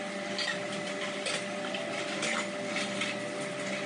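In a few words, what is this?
kitchen utensils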